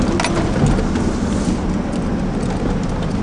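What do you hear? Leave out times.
2002 GMC Sonoma ZR2 pickup's 4.3-litre V6 running steadily as the truck drives a dirt trail, heard from inside the cab. About half a dozen short sharp knocks and rattles come through as it goes over the rough trail.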